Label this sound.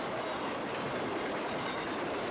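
freight train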